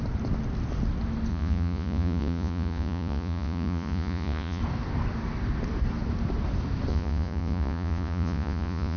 Sound effects > Other
wind and foot steps
31s wind and footsteps sound
footsteps, walking, windy